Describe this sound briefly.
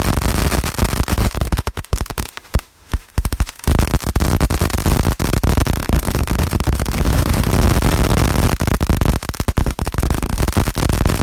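WISEGUY All-in-One Eruption firework fountain going off.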